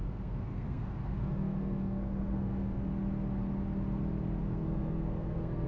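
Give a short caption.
Golf 7.5 GTI TCR's turbocharged 2.0-litre four-cylinder engine heard from inside the cabin under hard acceleration.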